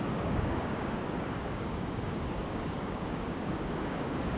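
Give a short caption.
Ocean surf breaking and washing up over the sand in a continuous rush, swelling and easing slowly.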